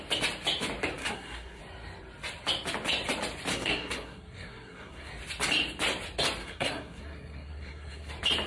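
Sneakers tapping and scuffing on a concrete floor as two people hop and step through a cardio exercise, in quick clusters of footfalls every two to three seconds.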